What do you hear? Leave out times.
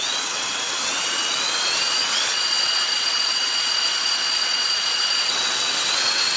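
Power drill with a twist bit boring into the aluminium bottom edge of an iPhone 7: the motor whine climbs in steps, holds steady.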